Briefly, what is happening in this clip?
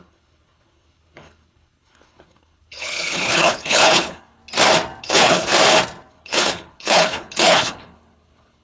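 Cordless impact wrench hammering in a run of about eight short bursts, the first the longest, as it tightens a mower blade's bolt down onto the spindle.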